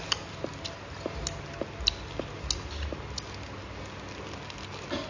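Clear plastic food wrapper crinkling and clicking as it is handled, with a string of short sharp crackles about three a second that fade out after about three and a half seconds.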